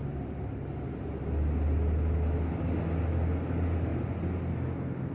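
Truck engine running with a low hum that gets louder about a second in, holds, then eases slightly near the end as the truck manoeuvres.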